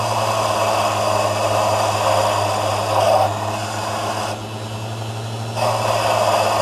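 Lathe turning a cast-iron piston while a small high-speed grinding point works into its end, giving a steady motor hum, a high whine and a rasping grind. The grinding noise drops for about a second near the middle and then comes back.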